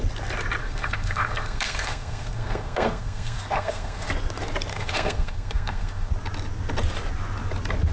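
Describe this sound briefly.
Small clicks, taps and rustles of plastic and wire as hands work crimped terminals and wiring into a car's plastic fuse box, over a steady low hum.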